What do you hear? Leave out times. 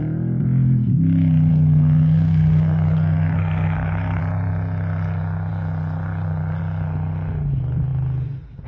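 Ford AU Falcon V8 wagon's engine revving hard as it accelerates away.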